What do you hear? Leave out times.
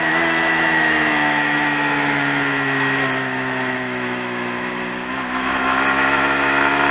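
Suzuki GSX-R150's single-cylinder engine running under load through mountain bends, the revs rising and falling with the throttle.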